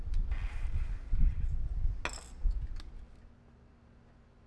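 Handling noise and metallic clinks of work on a golf cart's drum brake assembly, with a brief hiss of aerosol lube about half a second in and a sharp clink a little after two seconds.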